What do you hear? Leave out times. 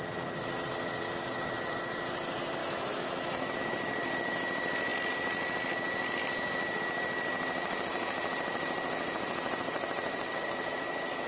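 Helicopter engine and rotor running loud and steady.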